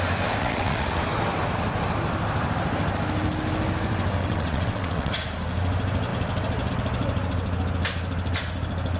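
Road traffic and vehicle engines close by: a steady low rumble of motors and tyres, with a few sharp clicks about halfway through and near the end.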